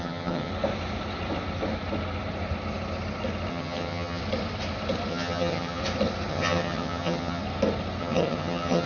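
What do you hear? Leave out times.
Engine of heavy construction machinery running steadily, with short knocks and clanks scattered throughout.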